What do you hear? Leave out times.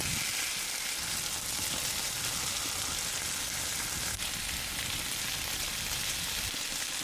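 Food frying on a hot stone grill over a wood fire.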